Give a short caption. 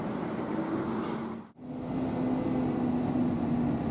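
Heavily loaded trucks' diesel engines labouring slowly up a steep climb, a steady low drone.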